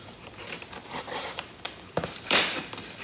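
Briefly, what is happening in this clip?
Cardboard shipping box being unpacked by hand: packing tape torn and cardboard and packing rustling and crinkling, in irregular sharp rips.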